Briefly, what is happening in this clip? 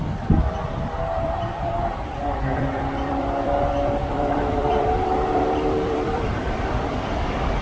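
Electric suburban train approaching from a distance: a low rumble with several faint held tones that change in pitch, growing slightly louder.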